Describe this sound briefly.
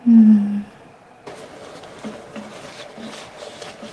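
A short, low 'hmm' from a young woman's voice, falling slightly in pitch. After a cut come faint cloth-rubbing and light clicking as a hair iron is wiped clean of oil with a cloth.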